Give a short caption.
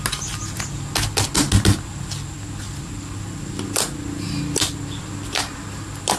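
Slime being kneaded and pressed by hand, giving short sharp clicks and pops.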